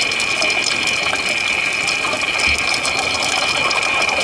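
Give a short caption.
Underwater scuba-dive audio: rushing, gushing bubbles from a diver's regulator exhalations over a steady high whine, as picked up by a camera in an underwater housing.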